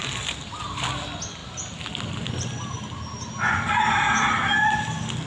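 A rooster crowing once, one long call starting a little under three and a half seconds in and lasting about a second and a half, with two sharp clicks near the start and faint high chirps of small birds.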